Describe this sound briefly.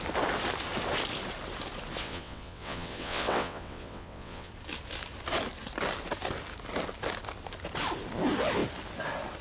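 Fabric of a Naturehike Spire one-person tent's rainfly rustling and crinkling as it is spread out and raised on a wooden pole, with footsteps and kneeling in snow. A few short, sharp knocks come at irregular moments.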